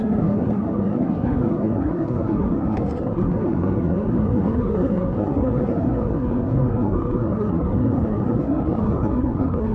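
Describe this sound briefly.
Loud, steady engine, tyre and wind noise inside a patrol car driving at well over 100 mph.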